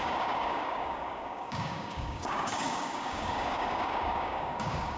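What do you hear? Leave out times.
Racquetball backhand practice: the ball dropped and bounced on the hardwood floor.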